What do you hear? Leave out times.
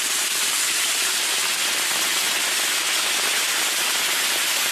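Hot stone boiling soup in a deer-hide pot.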